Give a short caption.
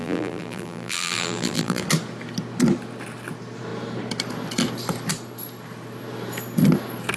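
Irregular metallic clicking and clinking of small hard objects being handled on a shooting-range bench, with a few louder knocks.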